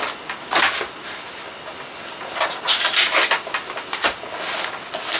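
Manila file folders rustling and sliding against each other and into a leather envelope clutch, in a few faint, short bursts of paper scraping with quiet gaps between.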